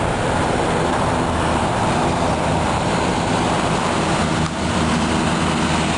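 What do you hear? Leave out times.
Engine and pusher propeller of an Aviatika ultralight biplane running steadily at taxi power, a continuous drone.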